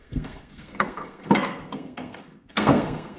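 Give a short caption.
Old wooden sideboard being handled: its cupboard doors and a drawer are knocked and pulled open, a series of wooden knocks and scrapes.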